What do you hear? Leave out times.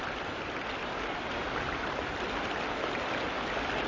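Outdoor nature ambience.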